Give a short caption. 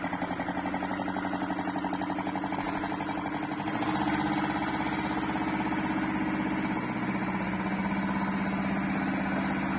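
Hanix H08 mini excavator's engine running steadily, its pitch dipping briefly now and then as the operator works the hydraulic boom, bucket and tracks.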